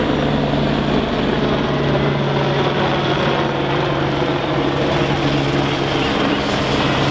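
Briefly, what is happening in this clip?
Steady engine drone with a rapid chopping pulse, its pitch drifting slowly, over faint crowd chatter.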